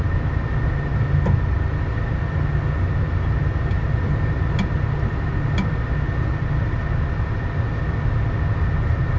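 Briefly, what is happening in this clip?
Steady low rumble and hum of background machinery, with a few faint clicks of a wrench working a throttle-stop bolt on the carburetor linkage.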